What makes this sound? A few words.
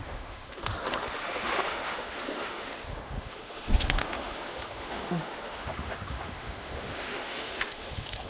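ocean waves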